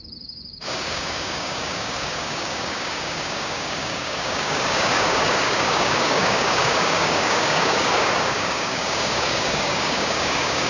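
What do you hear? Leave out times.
Mountain stream rushing over rocks in small cascades and a low waterfall: a steady, even rush.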